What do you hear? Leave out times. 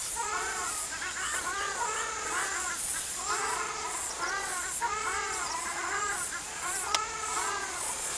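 Ruddy shelducks calling.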